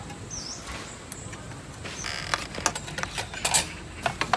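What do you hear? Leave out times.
Soft eating sounds: a spoon clicking and scraping against a metal bowl, with chewing.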